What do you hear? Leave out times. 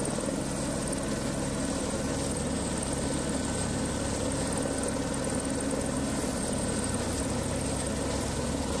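Helicopter hovering low overhead with a steady, loud rotor and engine noise while it lifts a small tractor on a long sling line.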